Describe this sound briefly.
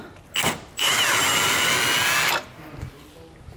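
Milwaukee M18 cordless impact wrench spinning out sway bar bracket bolts.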